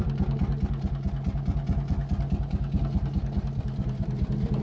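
A Målilla 35 hp hot-bulb crude oil engine running steadily after starting, with a loud, even, rapid beat.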